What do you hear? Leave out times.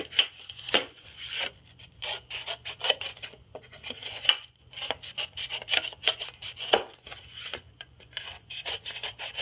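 Scissors cutting through a styrofoam tray, trimming off its raised edges: many quick cuts in a row, with a few short pauses.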